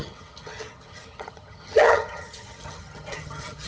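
A dog barks once, loudly, about two seconds in.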